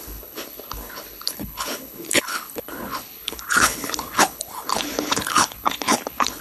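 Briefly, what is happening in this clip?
Close-up crunching and chewing of a chocolate-coated Oreo cookie (Cadbury Oreo Dipped): a few sharp crisp bites.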